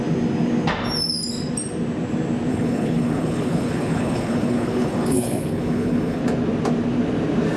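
Bravida hydraulic elevator running with a steady hum, with a clunk about half a second in and a lighter click about six and a half seconds in.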